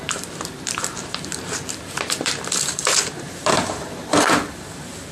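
Clear plastic sweet packaging crinkling and crackling as it is handled and opened, in scattered crackles with the loudest about four seconds in.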